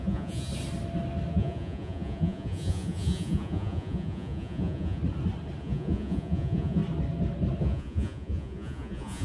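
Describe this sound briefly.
Freight car in motion heard from on board: a steady low rumble with irregular clanks and rattles, a faint steady whine through most of it, and three brief hissing swells.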